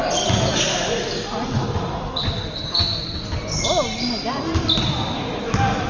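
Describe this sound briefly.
Basketball bouncing on a hardwood gym floor, with players' voices calling out, echoing around a large hall.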